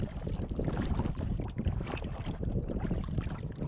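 Wind buffeting the microphone on the bow of a sea kayak being paddled, with water splashing and lapping against the hull.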